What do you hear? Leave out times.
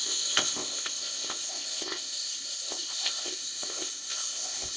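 Steady high-pitched chorus of forest insects, with five or so short soft clicks scattered through it.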